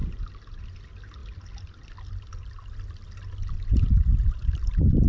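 Wind buffeting the microphone in low rumbling gusts, strongest in the last two seconds, over a steady rushing hiss of water.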